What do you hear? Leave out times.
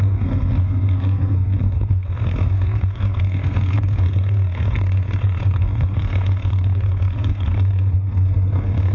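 Loud, steady low rumble of a bicycle riding along a concrete sidewalk, picked up through a GoPro Hero 2 camera mounted on the seat post.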